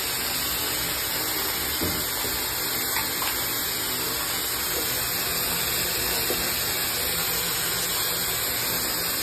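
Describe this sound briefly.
A bathtub filling from the tap: a steady rush of running water into the tub.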